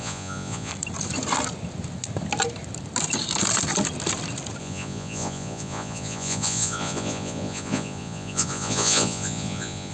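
Dry brushwood branches clattering and snapping as they are piled onto a small wood fire and gathered up from the ground, with the loudest cluster of cracks about three and a half seconds in and another near the end.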